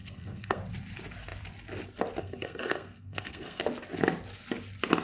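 Thin plastic wrapper crinkling as a hair trimmer is unwrapped by hand: irregular crackles and rustles, with several louder crinkles.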